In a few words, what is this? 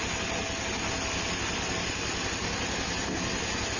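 circular saw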